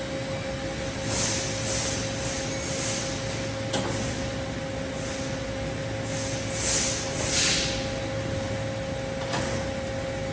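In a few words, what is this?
machining center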